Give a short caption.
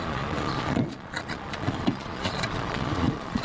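Scattered knocks and taps of a steel cold chisel and club hammer working at brickwork and mortar.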